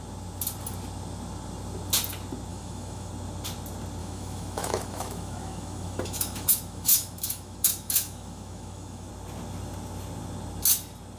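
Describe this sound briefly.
Hatching eggs and plastic egg trays being handled: irregular light clicks and taps of eggshells against plastic, some in quick clusters, over a low steady hum.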